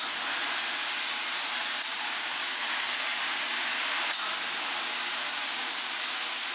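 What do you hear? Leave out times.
Commercial stainless steam cabinet hissing steadily as steam is fed in to steam kamaboko, over a low machine hum.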